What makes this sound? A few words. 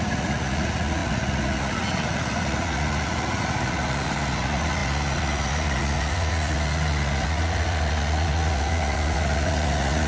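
tractor engine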